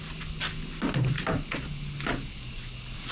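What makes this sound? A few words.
power drill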